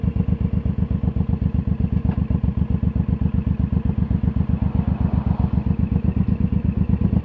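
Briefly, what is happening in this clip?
Suzuki C1800R's big V-twin engine running at low revs as the motorcycle rolls slowly, a steady even throb.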